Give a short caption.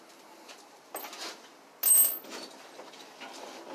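Small hard objects and tools being handled.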